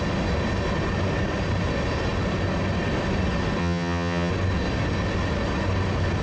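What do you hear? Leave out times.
Freight train of covered hopper cars rolling past close by: a steady, unbroken rumble of steel wheels on the rails, strongest in the low end, with faint steady high tones over it.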